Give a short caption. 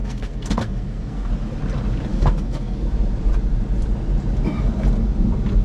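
Steady rumbling noise of wind and sea surf.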